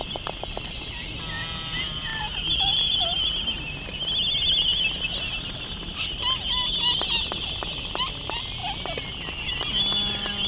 United States Minor Outlying Islands - Laysan albatross dancing ...
Laysan dancing ... Sand Island ... Midway Atoll ... open lavaier mics on mini tripod ... background noise and voices ...